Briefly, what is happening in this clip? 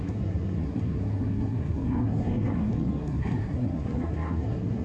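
Cummins ISL9 diesel engine of a 2011 NABI 416.15 (40-SFW) transit bus heard from on board, running under changing throttle, with the engine note shifting in pitch and level as the bus drives. It is driven through a ZF Ecolife six-speed automatic transmission.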